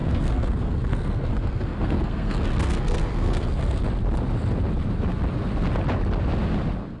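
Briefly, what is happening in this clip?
Steady loud roar of wind buffeting an action camera's microphone as a mountain bike descends fast on asphalt, mixed with tyre noise and occasional clicks and rattles from the bike.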